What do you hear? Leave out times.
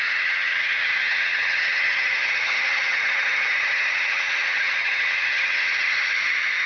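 Recreated KiHa 82 diesel railcar engine sound from ESU LokSound V3.5 sound decoders, played through the tiny speakers of a KATO HO-scale model train as it runs past, together with the rattle of its running gear. A steady, thin, hissy rattle with no deep rumble.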